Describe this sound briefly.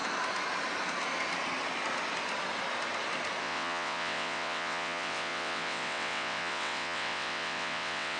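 OO gauge model trains running on the layout track: a steady rolling rumble of wheels on rail with faint rapid clicking.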